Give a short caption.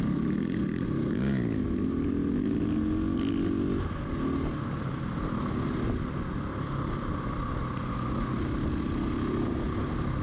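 KTM 500 EXC-F's single-cylinder four-stroke engine, heard up close from the bike itself while riding, its pitch rising and falling again and again as the throttle is opened and closed through the gears.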